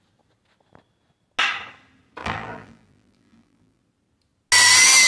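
Two sharp knocks about a second apart, then near the end a circular saw cutting into the clamped stack of faux wood blind slats: a loud dense sound with a steady high whine that cuts off abruptly.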